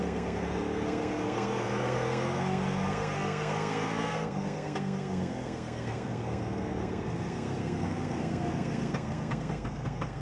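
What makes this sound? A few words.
race car engine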